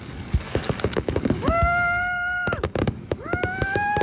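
Aerial fireworks bursting: a run of sharp bangs and crackling shells. Over the bangs come two long, high-pitched held calls, each about a second long, sliding up at the start and dropping away at the end.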